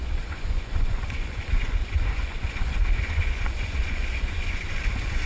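Mountain bike rolling down a rocky dirt trail, its tyres and frame rattling over gravel with a few small knocks, under a steady low wind rumble on the camera's microphone.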